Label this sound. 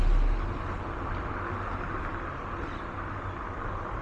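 ambient noise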